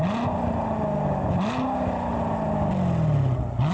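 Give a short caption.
Chevrolet Corvette C7 Stingray's 6.2-litre LT1 V8 revved through its quad-tip exhaust while standing.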